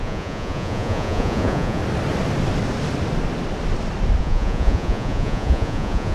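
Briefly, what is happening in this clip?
Wind buffeting the microphone with a heavy low rumble over large lake waves breaking on the shore.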